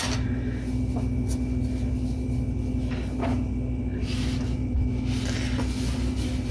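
Hands moving and smoothing a crocheted garment on a tabletop: a few light clicks and taps and a faint rustle, over a steady low hum.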